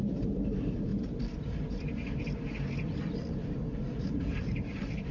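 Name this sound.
scissors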